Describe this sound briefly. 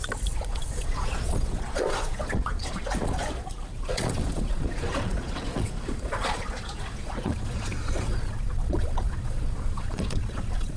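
Wind buffeting the microphone and water moving around a fishing kayak.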